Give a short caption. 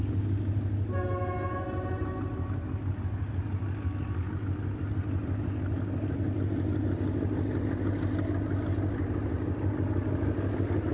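Diesel locomotive engine running steadily as it hauls a container freight train past, with the wagons clattering over the rails.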